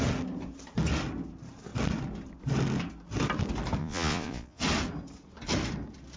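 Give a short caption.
Loaded wheelbarrow rolling along wooden planks, its wheel rumbling and the load of concrete lintels knocking.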